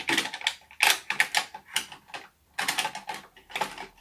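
A makeup brush scratching and tapping against an eyeshadow compact as it is loaded with shadow: a quick, irregular run of short, dry strokes and taps, about three to five a second.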